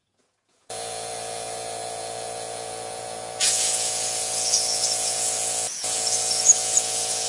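After a second of silence, a steady hum starts. About three and a half seconds in, a spray hisses steadily as the dirt-caked Kohler K-series engine block is blasted clean around its points-pushrod holes, with a louder burst about five and a half seconds in.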